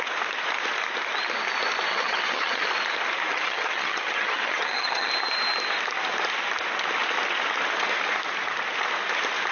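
Steady applause, many hands clapping, with two faint high whistle-like tones.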